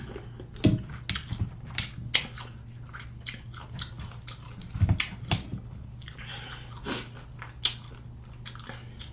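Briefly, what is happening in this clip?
Close-miked wet biting, sucking and chewing on lemon and lime wedges, with many short smacks and clicks at irregular intervals over a steady low hum.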